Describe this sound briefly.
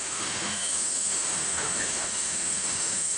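Coal train hopper cars rolling past on steel rails, a steady rumble and rattle of wheels with irregular clacks at the rail joints, and a steady high-pitched wheel squeal over it all.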